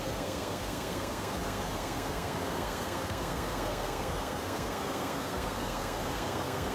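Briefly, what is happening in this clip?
Steady rushing noise, as of flowing water.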